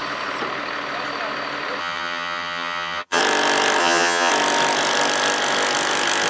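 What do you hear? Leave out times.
Diesel engine of a truck-mounted crane running steadily, with faint voices.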